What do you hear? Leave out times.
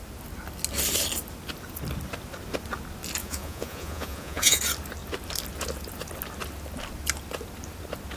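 Close-miked chewing and slurping of spicy instant noodles, with many small clicks and taps.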